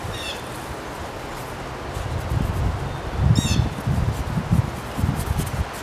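A songbird calling twice, each a short quavering phrase about three seconds apart, over a faint steady hum and a few low muffled rumbles in the middle.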